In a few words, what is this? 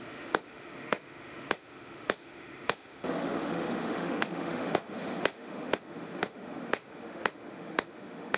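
hammer and anvil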